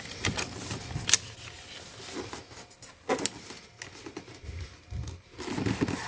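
Square of origami paper being folded and creased by hand: dry rustling and sliding, with scattered sharp crisp ticks as the paper is pressed flat.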